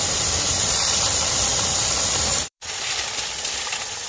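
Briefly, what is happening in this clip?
Steady hiss of a pot of tomato soup simmering on a small camping stove.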